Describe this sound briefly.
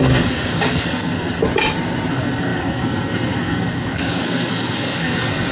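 Diced onions sizzling in hot oil in a frying pan, a steady hiss.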